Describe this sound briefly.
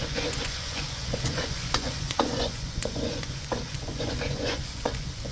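A spatula stirring curry sauce in a wok, with sharp knocks and scrapes against the pan over a sizzling simmer.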